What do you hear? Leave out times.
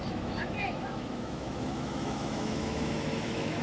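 Busy roadside crowd ambience: a vehicle engine runs with a low steady hum under the chatter of many people.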